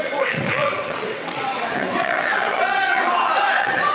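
Boxing gloves landing punches with dull slaps and thuds, under voices shouting in a large hall.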